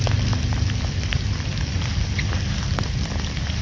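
Light rain falling, with scattered faint drop ticks over a steady low rumble.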